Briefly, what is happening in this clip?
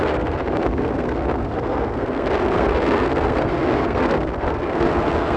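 Strong wind buffeting the microphone, a loud, steady rushing rumble with no let-up.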